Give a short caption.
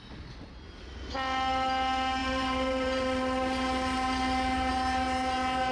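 Freight cars rolling past with steel wheels squealing and clacking over the rail joints.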